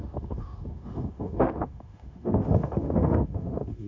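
Crows cawing a few times, over footsteps rustling through dry pasture grass.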